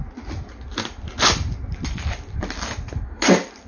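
Clear plastic storage box being opened and handled, with two sharp plastic clacks, the second the louder, near the end, over the rustle of plastic jewellery packets being sorted.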